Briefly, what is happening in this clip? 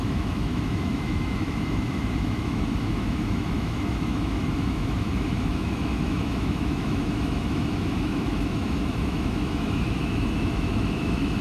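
Cabin noise inside a Boeing 757-200 on approach: a steady low rush of airflow and its Pratt & Whitney PW2000 engines, with a faint high whine that steps up and down in pitch several times.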